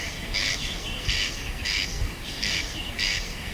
Soundscapes > Nature
CORNCRAKE and other night birds 2
corncrake and other night birds recorded with Zoom H1n
ambiance, ambient, birds, corncrake, field-recording, nature, spring